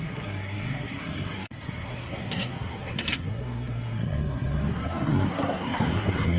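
Porsche 911 Turbo's twin-turbocharged flat-six running at low speed as the car idles and creeps off, getting louder near the end as it pulls past close by.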